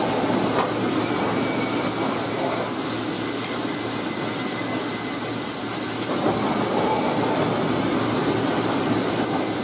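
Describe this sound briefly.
Automated sawmill log-processing line running: a steady clatter and rumble of machinery.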